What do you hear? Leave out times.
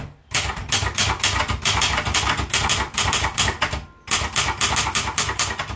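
Typing on a Sperry Remington manual portable typewriter.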